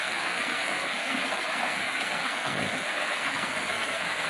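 Small rocky stream running over and between boulders: a steady, even rush of flowing water.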